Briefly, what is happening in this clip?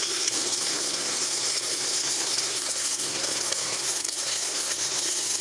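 Tractor engine running steadily while a hydraulic vineyard sweep spins its rubber fingers along the vine row, with a steady high hiss over the engine.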